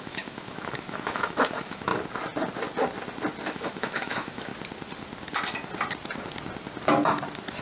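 Plastic packaging crinkling and crackling as a bag of powder is handled and cut open with scissors: faint scattered crackles and clicks, with a louder crackle about six and a half seconds in.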